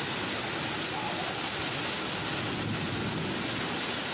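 Steady rain in a thunderstorm, with thunder rumbling low and swelling about three seconds in.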